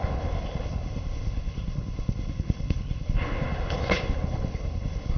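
An arrow comes whooshing in and strikes the foam deer target with one sharp, loud crack about four seconds in.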